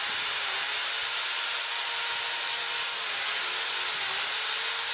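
Corded Black & Decker drill running steadily at speed, spinning a hair-dryer motor armature in its chuck while the worn armature shaft is sanded smooth with 150-grit sandpaper, giving a loud, even hiss.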